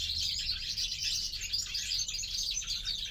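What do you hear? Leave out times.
Caged European greenfinches chirping and twittering, many calls overlapping in a continuous dense chatter.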